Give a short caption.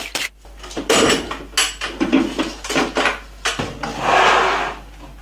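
Wooden router lift being handled and lifted out of a router table cabinet.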